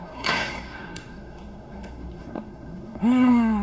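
A woman eating: a short sharp mouth sound about half a second in, then a few faint small clicks, and near the end a wordless vocal sound from her, under a second long, falling in pitch.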